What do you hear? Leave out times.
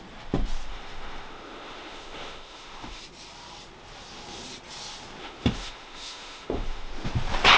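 Irregular knocks, bumps and scraping of wooden pieces being handled.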